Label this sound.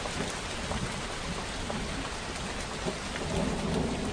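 rain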